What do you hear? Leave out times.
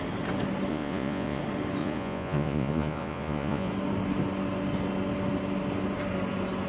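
JCB 3CX backhoe loader's diesel engine running as the backhoe arm works.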